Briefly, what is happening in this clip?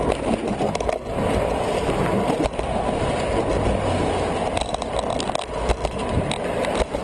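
Steady rolling road noise of a bicycle ridden over a concrete bridge sidewalk, heard through a handlebar-mounted camera, with many small knocks and rattles from bumps in the surface. Car traffic runs alongside.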